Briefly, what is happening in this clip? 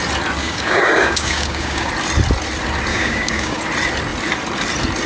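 Mountain bike rolling, with a steady ratchet-like clicking from the rear freewheel while coasting.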